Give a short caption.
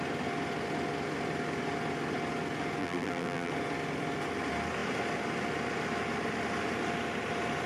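Japanese railway level-crossing alarm ringing steadily with the barriers down, with cars idling as they wait.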